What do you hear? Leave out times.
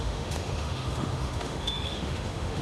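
Wild birds calling in bushland.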